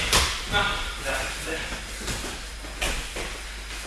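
People talking and calling out in a large sports hall, with one sharp knock about a third of a second in and two fainter knocks about three seconds in.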